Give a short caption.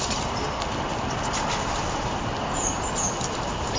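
Sparrows pecking and hopping on a wooden picnic table: a scatter of small irregular taps on the wood.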